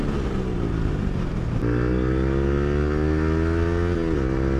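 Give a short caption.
Yamaha sport motorcycle's engine through a Leo Vince Cobra aftermarket exhaust, ridden on the road.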